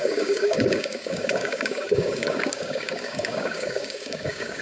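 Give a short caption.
Underwater ambience on a coral reef recorded by a submerged camera: a steady, muffled water noise with many sharp clicks and crackles scattered throughout.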